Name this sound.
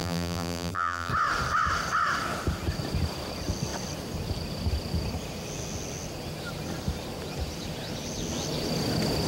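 crow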